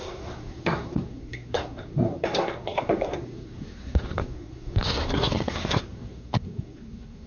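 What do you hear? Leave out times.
Scattered clicks, knocks and rattles of hands and a nut driver working on sheet-metal parts as an electric range's infinite switch is fitted back into its control panel.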